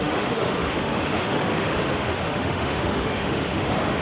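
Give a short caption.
Wind rushing and buffeting over the microphone of a camera carried aloft on a kite line: a loud, dense rushing noise.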